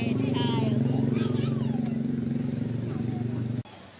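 An engine-like motor running with a steady low drone, with people's voices over it; it cuts off suddenly near the end.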